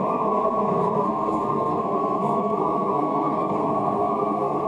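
Hose-fed gas torch burning steadily with an even rushing noise, its flame played on the rim of a freshly thrown clay pot to dry and stiffen the rim so it will bear the weight of the section to be added on top.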